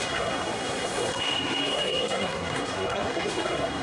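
Indistinct voices over steady street and traffic noise, with a brief high steady tone about one and a half seconds in.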